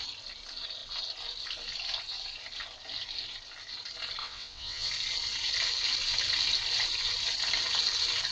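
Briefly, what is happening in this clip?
Minced-beef chapli kababs sizzling in hot oil in a frying pan, a steady hiss.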